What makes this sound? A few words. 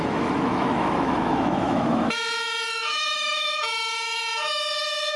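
siren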